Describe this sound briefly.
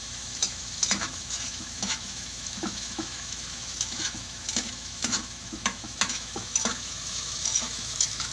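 Onion, garlic, ginger, tomato and lemongrass sautéing in a large aluminium pot, sizzling steadily, while a metal ladle stirs them, scraping and clinking against the pot again and again.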